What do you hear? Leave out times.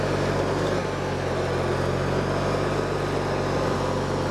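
Hydrostatic riding lawn mower being driven: its engine runs steadily along with a whine from the drive, and the new motion drive belt is not slipping or squawking.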